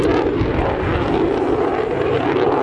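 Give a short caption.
Loud jet noise from an F-35A's F135 turbofan, mixed with the piston engines of a P-51D Mustang and an A-1 Skyraider, as the formation flies past.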